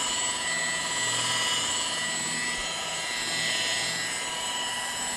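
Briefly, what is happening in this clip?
An electric power tool's motor starts and runs steadily at high speed for the whole stretch, a continuous high whine over a buzzing rumble.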